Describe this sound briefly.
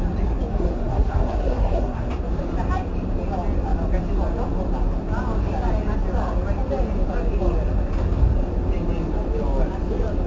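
Steady low drone and hum inside the cab of a JR West 103 series electric train standing at a station, with people's voices talking over it.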